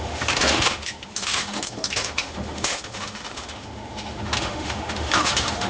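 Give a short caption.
Twin-shaft industrial shredder chewing through a black-framed white panel and its fragments: rapid cracking and clattering of breaking pieces over a steady motor hum.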